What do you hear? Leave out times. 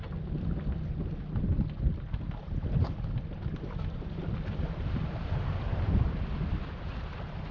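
A 250-horsepower outboard idling as the bass boat eases off the launch ramp, with wind buffeting the microphone.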